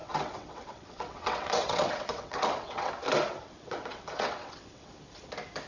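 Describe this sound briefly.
Close-up eating sounds: chewing and mouth noises of someone eating, mixed with irregular clicks and crinkles from a clear plastic food container being handled.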